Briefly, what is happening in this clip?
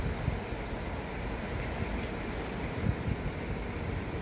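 Uneven low rumble of wind buffeting the microphone, over the distant sound of a diesel multiple-unit train standing at the station platform.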